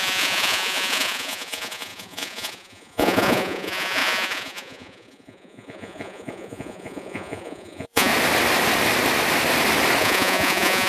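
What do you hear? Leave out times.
Firecrackers going off in rapid strings of bangs.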